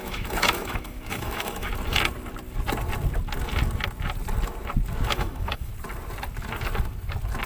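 Wet monofilament gill net hauled hand over hand into a boat: irregular rustling, light clicks and the patter of water dripping from the mesh, over a low rumble of wind on the microphone.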